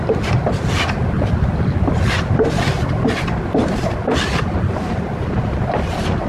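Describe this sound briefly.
Stiff bristle paintbrush scrubbing thick black paint across the plywood top of a subwoofer cabinet.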